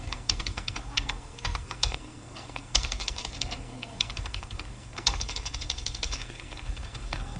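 Computer keyboard typing, faint, in several quick runs of keystrokes with short pauses between.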